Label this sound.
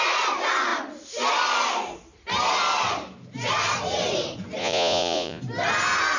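children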